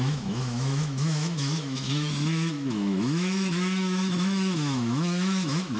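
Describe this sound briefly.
Dirt bike engines revving hard, the pitch swinging up and down again and again as the throttle is opened and eased on a steep, rutted climb.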